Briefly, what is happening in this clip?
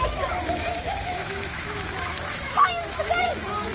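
Splash-pad water jets spraying steadily and splashing down onto wet concrete, with children's voices calling out now and then over it.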